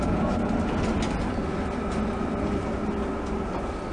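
Tram heard from inside while running along the track: a steady rumble of wheels on rail with a low hum, and a few faint clicks.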